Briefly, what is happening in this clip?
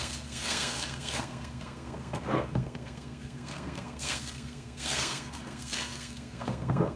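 Soap-soaked sponges squeezed and kneaded by hand in a sink of foamy water.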